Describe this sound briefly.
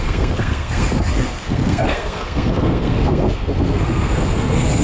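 Strong wind buffeting the microphone, with waves washing over the shoreline rocks.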